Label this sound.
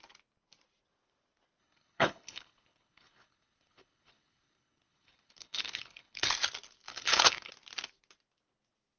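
foil wrapper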